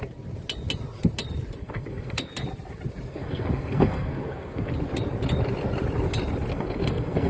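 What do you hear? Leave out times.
A small open cart driving.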